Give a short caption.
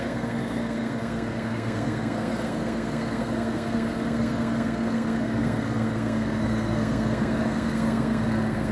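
Valtra N154 tractor's diesel engine running under heavy load at a steady pitch as it struggles through deep snow with its front loader, growing gradually louder as the tractor comes closer.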